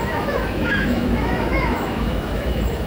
An area of residential blocks and shacks in Makokoba; supper time, having a smoke on a little balcony; listening into the hum of sounds and voices…; my phone rings (I’m part of this life); end of transmission.
archived at: